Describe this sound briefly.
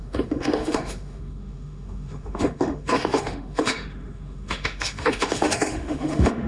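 Bursts of rapid clicking and clattering: a cat knocking and rattling a plastic desk cable-grommet cover from underneath through the hole.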